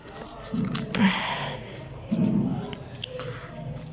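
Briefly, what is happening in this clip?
Hands handling a new smartphone in its clear plastic protective wrap, trying to get it open: light clicks and taps.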